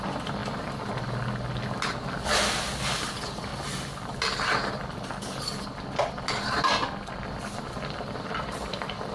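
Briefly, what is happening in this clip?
Fish curry with fish paste bubbling steadily in an uncovered steel wok, broken by a few sharp pops and metallic clinks.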